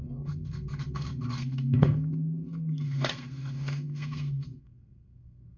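Scissors snipping through a paper envelope: a run of short, sharp cuts and paper crinkles over a low steady hum, all stopping about three-quarters of the way through.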